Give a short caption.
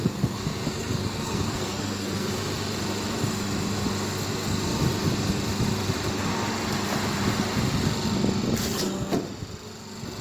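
Semi-automatic hydraulic double-die paper plate machine running with a steady hum.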